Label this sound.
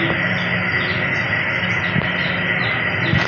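insect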